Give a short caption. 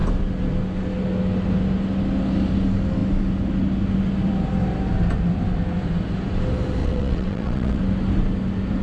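Hidromek 220 LC excavator's diesel engine running steadily under working load, heard from inside the operator's cab, with a steady low hum through a dig-and-dump loading cycle. A few faint knocks sound over it.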